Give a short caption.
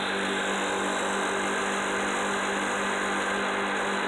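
Chinese scooter's small single-cylinder engine running.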